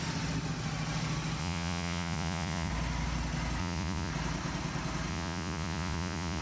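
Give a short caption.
Aprilia RST1000 Futura's 1000 cc V-twin idling steadily just after starting.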